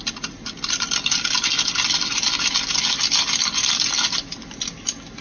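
Dry topping flakes shaken from a small packet onto a bowl of instant noodles: a fine, dense crackling patter that starts about half a second in and stops shortly before the end.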